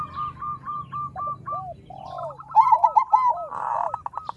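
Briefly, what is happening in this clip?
Crossbred zebra dove (perkutut krosing) cooing.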